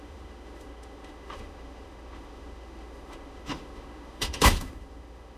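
A few light clicks, then a camper cabinet door shutting with a short, loud clatter about four seconds in, over a steady low hum.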